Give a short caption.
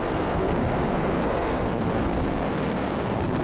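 Steady rush of wind over the onboard microphone of an FPV model plane gliding with its motor nearly off, with no motor tone.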